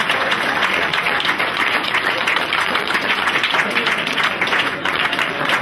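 Audience applauding, with voices talking over the clapping.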